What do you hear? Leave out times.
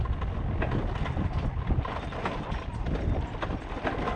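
Motorcycle running along a rough, stony dirt track, with frequent knocks and rattles as it goes over the bumps.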